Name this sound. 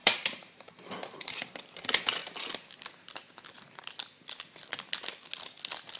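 toy handling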